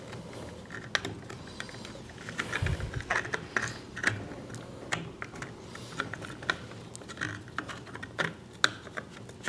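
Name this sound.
plastic parts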